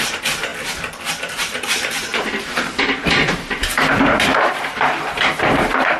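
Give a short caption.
Hands scrubbing and handling a Henry vacuum cleaner's plastic drum in a bathtub: a busy run of irregular knocks, rubs and plastic clatter against the tub.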